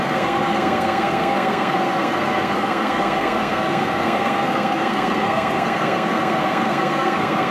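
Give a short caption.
Mondial Gallic 16 metal lathe running steadily under power, turning a metal shaft, with a constant whine from its headstock gearing.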